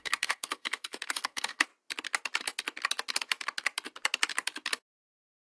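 Rapid typing on keys, about nine clicks a second, with a brief break about one and a half seconds in; it stops abruptly about a second before the end.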